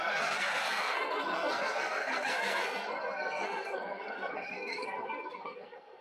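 Steel wheels of a freight train's refrigerated boxcars rolling over the rails, with a rumble and thin high squealing tones. The sound fades away quickly about five and a half seconds in as the end of the train passes.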